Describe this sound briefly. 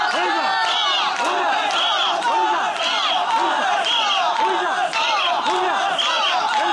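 Crowd of mikoshi bearers shouting a rhythmic carrying chant in unison while shouldering a portable shrine, many voices overlapping in a steady repeating beat.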